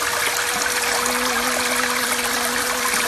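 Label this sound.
stream and bees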